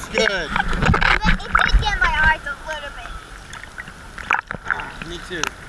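A girl's excited high-pitched cries and yelps in quick succession over splashing surf during the first half, then the water sloshing more quietly, broken by a single sharp knock a little before the end.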